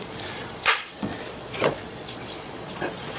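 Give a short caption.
Knocks and clinks of a car battery being set into its plastic tray and its metal hold-down clamp being fitted with a wrench.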